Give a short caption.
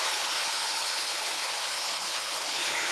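Angle grinder running with a folded-paper cutting disc, grinding into a coconut's hard shell: a steady rushing whine that jumps abruptly in level a few times. A steady motor hum shows through in the last part.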